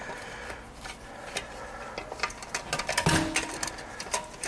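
JM3 oil filter wrench clicking against a dented steel oil filter canister as it is squeezed, with one sharp knock and a short ring about three seconds in and a smaller knock a second later. The wrench's jaws are not getting a good bite on the dented filter.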